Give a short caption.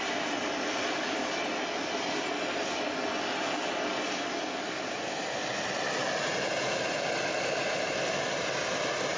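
Gas torch burning with a steady, loud rushing noise as it burns resin off a copper relief panel and anneals the copper.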